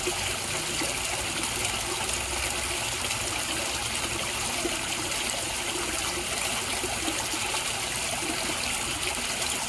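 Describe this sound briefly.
Koi pond water trickling and running steadily, an even, unbroken sound with a few slightly louder moments.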